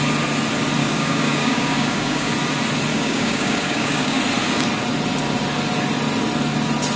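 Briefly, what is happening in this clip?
Machinery of a running PET bottle flake washing line: a steady mechanical hum with a few faint constant tones over a wash of noise.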